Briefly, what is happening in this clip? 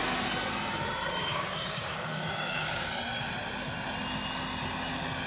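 Large radio-controlled scale model of a Lama helicopter lifting off and flying past: a steady high whine over the rotor noise.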